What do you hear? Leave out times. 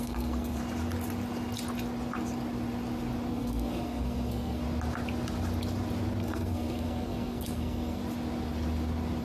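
Close-up chewing and wet mouth sounds of someone eating a chimichanga, with a few sharp little clicks scattered through and a steady low hum underneath.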